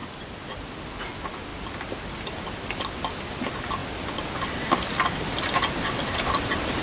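A person quietly chewing a piece of milk chocolate, with faint, irregular little mouth clicks.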